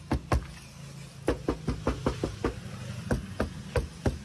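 Repeated knocking on the inner door panel of an Alto car lined with sound-damping sheets, about a dozen irregularly spaced knocks over a low steady hum, testing how well the sheets have deadened the door metal.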